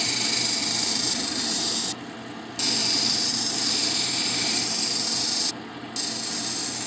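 A tiger eye cabochon on a dop stick ground against a wet diamond wheel on a lapidary cabbing machine: a hissing grind that comes three times, each a few seconds long with short breaks as the stone is lifted off, over the steady run of the machine. This is the rough shaping of the stone's curved top.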